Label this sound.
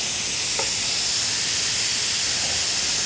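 airbrush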